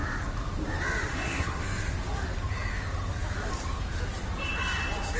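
Crows cawing on and off over a steady low rumble, with a short high call about four and a half seconds in.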